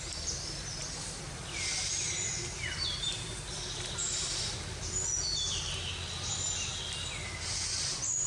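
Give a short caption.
Wild forest birds calling repeatedly with many short whistled notes, each sliding down in pitch, over a steady low background rumble.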